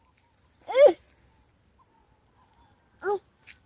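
Two short, high-pitched calls about two seconds apart, the first loud with a quick rise and fall in pitch, the second fainter and lower.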